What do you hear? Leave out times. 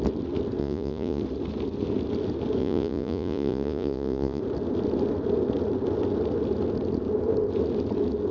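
Mountain bike riding along a gravel path: a steady rush of wind on the microphone mixed with tyre rumble over gravel, with scattered small clicks and rattles.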